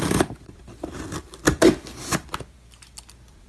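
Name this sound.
cardboard box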